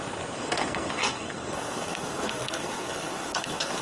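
A few faint, sharp metal clicks and light rattles as a lamp harp is lifted off its saddle: a small cluster about a second in and a few more near the end.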